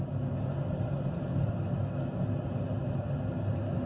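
Steady low machine hum with no clear breaks or impacts.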